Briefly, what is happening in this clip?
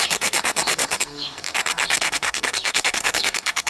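Coarse P80 sandpaper rubbed rapidly back and forth by hand over a small carved wooden lure body.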